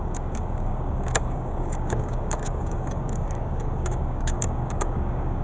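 Steady low outdoor background rumble with about fifteen light, irregular ticks scattered through it, the sharpest about a second in.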